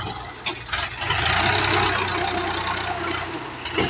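Diesel engines of tractors and a hydraulic excavator running steadily while soil is dropped from the excavator bucket into a tractor trolley: a loud rush of falling earth about one and a half seconds in, with several knocks.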